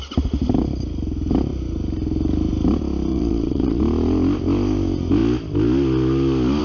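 Single-cylinder trail motorcycle engine revving hard close by. It starts suddenly with some clatter, then labours under load. From about three and a half seconds in, the revs rise and fall again and again, as the throttle is worked on a steep hill climb.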